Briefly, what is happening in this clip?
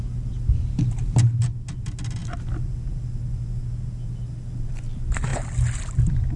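Steady low hum of a bass boat's bow-mounted electric trolling motor.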